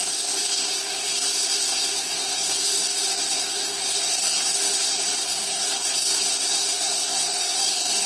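A steady machine hum with a hiss over it and several fixed tones, unchanging in level.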